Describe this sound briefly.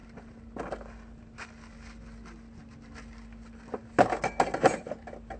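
Metal tools and parts clinking and knocking during roadside brake-drum work.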